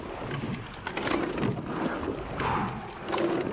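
Rowing eight under way at race pace: water rushing along the hull, with sharp knocks of the oars turning in their gates repeating with the stroke.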